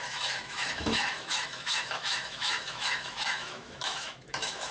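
Metal spoon scraping and tapping in a bowl of ice cream topped with drizzled chocolate sauce, in repeated quick strokes, with one dull knock about a second in.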